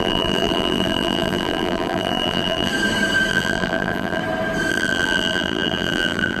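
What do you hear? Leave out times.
New York City Subway R188 train pulling into the station, its steel wheels squealing in several long, steady high tones over the rumble of the cars.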